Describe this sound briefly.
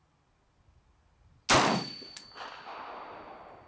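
A single shot from an M1A National Match rifle in .308.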